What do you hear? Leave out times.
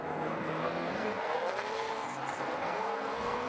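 Drift cars' engines revving up and down hard while their tires squeal and skid through the slides.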